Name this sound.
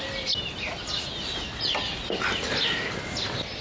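bird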